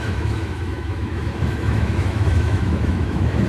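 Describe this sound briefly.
Freight train of tank cars and covered hoppers rolling past close by.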